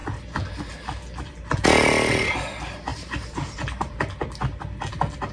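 Spoon stirring and scraping a thick paste in a bowl, with many small clicks and taps of the spoon against the bowl, and a louder rough rush of noise about one and a half seconds in.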